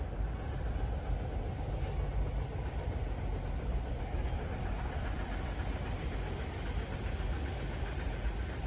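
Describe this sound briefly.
Steady low rumble of road traffic and vehicle engines, with faint voices in the background.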